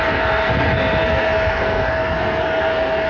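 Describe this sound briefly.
Distant jet airliner's engines running with a steady whine and hiss.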